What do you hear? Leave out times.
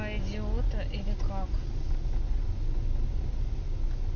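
Steady low rumble of a car on the move.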